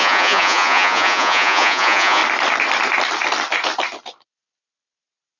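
Audience applauding, a dense patter of many hands clapping that cuts off suddenly a little over four seconds in.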